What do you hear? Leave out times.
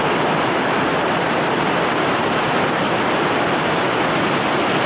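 Steady rushing water, an even loud rush with no distinct splashes.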